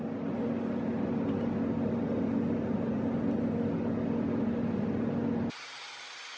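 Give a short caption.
A power tool grinding metal.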